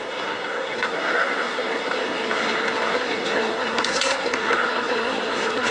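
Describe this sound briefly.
Small electric motors whirring as a mechanical arm swings a dog-food can to an electric can opener, which cuts it open. The whirring runs in several spells, with short stops and a few sharp clicks between them.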